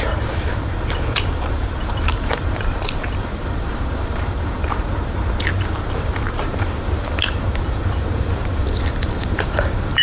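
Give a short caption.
Close-miked eating sounds of a person eating eba and slimy okro-melon soup by hand: chewing, wet mouth smacks and finger-licking. Scattered sharp clicks run over a steady low hum.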